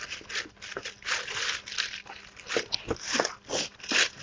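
Corrugated cardboard sheet being pushed and slid into place on the ground, rustling and scraping in irregular short bursts.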